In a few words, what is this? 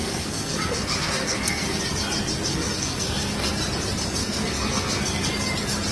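insect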